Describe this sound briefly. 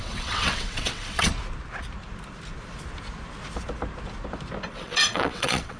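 Canvas cover of a pop-top camper's bed end being pulled into place over the corners, rustling, with a few knocks and clunks from the bed panel.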